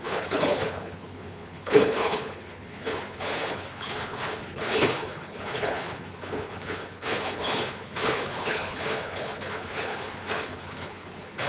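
Irregular metallic clanks and scrapes of tools and parts being handled at a workbench, about one or two a second, some ringing briefly; the sharpest knock comes about one and a half seconds in.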